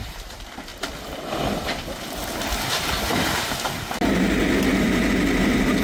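A few seconds of low wind-like outdoor noise with scattered clicks, then a sudden jump, about four seconds in, to the much louder, steady sound of a JCB backhoe loader's diesel engine running.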